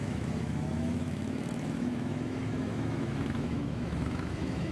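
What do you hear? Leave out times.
Several motorcycle engines running as a column of motorcycles rides slowly past one after another.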